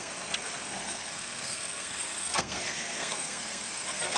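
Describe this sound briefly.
Automizer automated side-loader garbage truck at work: its engine runs and revs while the hydraulic arm lifts, empties and sets down wheeled trash carts. Repeated bangs and clunks of the carts run through the engine noise.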